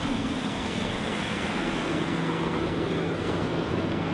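Road vehicle running with a steady low engine hum and the hiss of traffic on a wet road.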